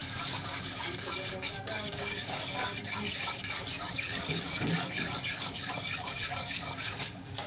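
Metal spoon stirring a thick mix of sauces in a metal mixing bowl, scraping and clinking against the bowl with continual strokes.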